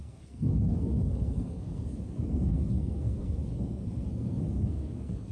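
Thunder: a deep rumble breaks in suddenly about half a second in and rolls on for several seconds, easing off near the end.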